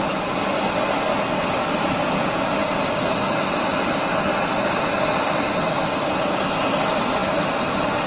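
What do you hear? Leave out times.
Pipe-bodied gas blowtorch with air holes burning steadily, a constant rushing noise from the flame as it heats steel to a glow.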